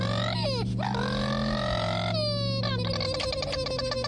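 A man imitating a sport motorcycle's engine with his voice: rising, revving growls that drop away, then a rapid stuttering run, over a low steady drone.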